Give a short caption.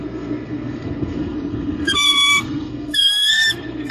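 Eagles calling at the nest.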